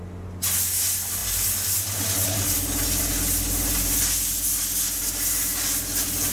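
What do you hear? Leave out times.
Compressed-air blow gun blasting a petrol-washed motorcycle air filter element to dry it.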